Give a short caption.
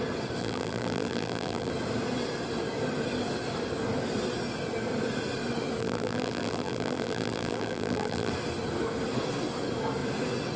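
Freight train of open-top coal cars rolling past close by at speed: a steady rolling rumble and rattle of steel wheels on the rails.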